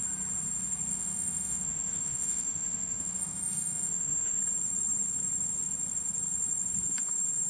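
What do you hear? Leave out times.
A steady, shrill insect drone, one high tone with fainter tones just above it, over a low steady hum, with a few faint clicks.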